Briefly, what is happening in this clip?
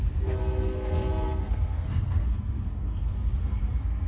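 Freight train cars rolling past with a steady low rumble and clattering wheels, with a few sharp clanks. Meanwhile the locomotive's multi-chime air horn sounds four blasts: long, long, short, long. This is the standard warning for a road grade crossing ahead.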